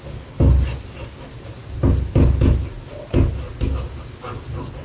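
Chalk writing on a blackboard: a few faint, short scratching and tapping strokes as letters are written, with quiet gaps between them.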